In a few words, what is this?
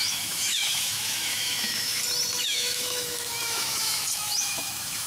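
animal call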